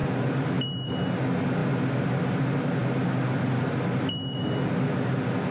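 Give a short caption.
CNC milling machine running with flood coolant spraying on the spinning gear cutter: a steady machine hum under the hiss of the coolant.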